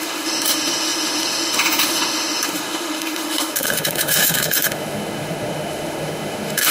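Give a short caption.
Handheld rotary tool grinding the edge of a hole in stainless steel sheet.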